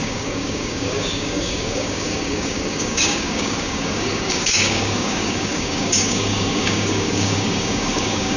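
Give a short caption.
Steady hum and rush of a bakery's bread oven and its machinery running.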